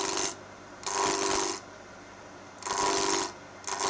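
A 3/8-inch bowl gouge cutting a spinning chestnut blank on a wood lathe, roughing it down. There are four short bursts of cutting noise, each about half a second, as the gouge goes into the wood, over the lathe's steady running.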